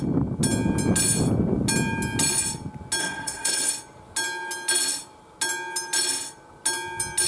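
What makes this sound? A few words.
crossing bell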